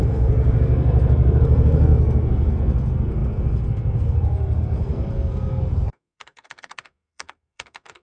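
Loud, steady rumble of a moving bus heard from inside the cabin at the rear seats. It cuts off suddenly about five and a half seconds in, followed by two quick runs of keyboard-typing clicks.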